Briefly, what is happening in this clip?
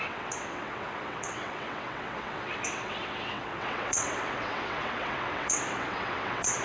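Wild birds calling: a few clusters of short chirping calls over a faint steady hiss.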